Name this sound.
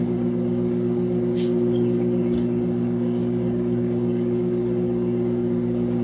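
microwave oven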